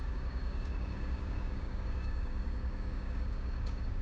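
A boat's engine running steadily under way, a constant low drone heard from inside the cabin.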